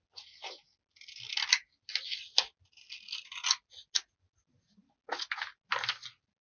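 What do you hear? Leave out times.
Scissors snipping through paper in runs of short, crisp cuts, with brief pauses between the runs.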